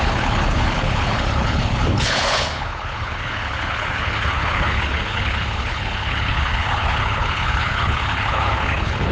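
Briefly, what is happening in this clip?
2006 International chipper dump truck's diesel engine idling steadily.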